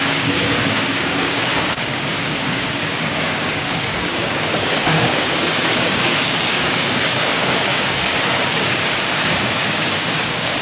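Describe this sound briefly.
Steady, even hissing noise with a faint low hum and a few small clicks.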